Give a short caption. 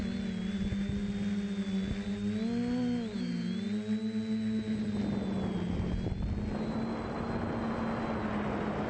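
Drone's electric motors and propellers humming in flight with a high whine.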